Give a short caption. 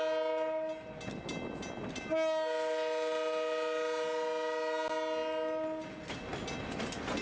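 EMD GP38-3 diesel locomotive sounding its multi-note horn for a grade crossing in blasts: a brief break, a short blast.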